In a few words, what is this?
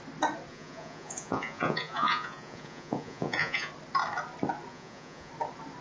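keyboard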